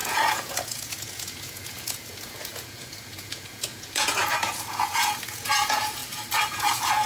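Metal slotted spatula scraping against a frying pan as fried eggs are cut and pushed off onto a plate, over a light sizzle of the eggs frying. A few scrapes come at the start, then a run of scrapes and clinks from about three and a half seconds in.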